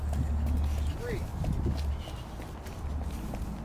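Footsteps of a strongman walking with a heavy stone clasped to his chest in a stone carry, a run of quick, irregular footfalls over a low rumble on the microphone.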